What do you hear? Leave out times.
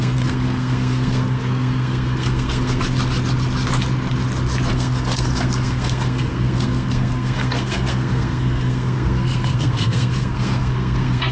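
Kitchen knife sawing along the backbone of a Korean rockfish to cut off a fillet: a repeated rasping scrape of the blade through flesh and rib bones, with short clicks against the plastic cutting board. A steady low hum runs underneath.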